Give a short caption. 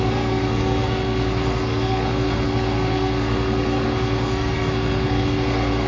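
New Holland skid steer loader's diesel engine running steadily at a fixed speed, with a steady whine.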